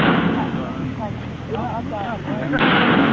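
Two sharp bangs about three seconds apart, each cutting in suddenly and fading with a short hiss, with people chatting between them.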